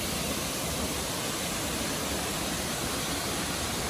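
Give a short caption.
Dambri Waterfall, a tall waterfall, pouring onto rocks and into its plunge pool: a steady, unbroken rush of water noise.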